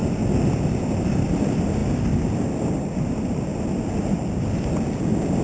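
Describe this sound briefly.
Wind buffeting the camera microphone over the steady rumble of mountain-bike tyres rolling on a dirt trail, with a couple of brief clicks or rattles.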